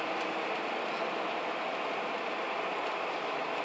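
Steady road and tyre noise of a car driving at an even speed, heard inside the cabin.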